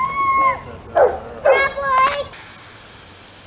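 Belgian Malinois whining: one high, drawn-out whine about a second long, then a short yelp and a shorter whine. The sound then cuts abruptly to a steady hiss.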